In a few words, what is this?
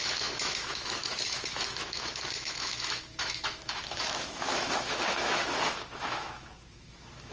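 plastic bag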